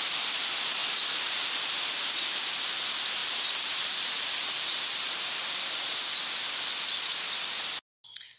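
Heavy rain pouring down, a loud, steady, even hiss that cuts off suddenly about seven and a half seconds in. A faint chirp follows in the quiet after it.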